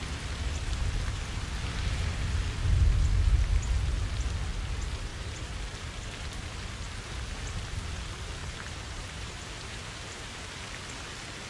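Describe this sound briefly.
Steady rain falling.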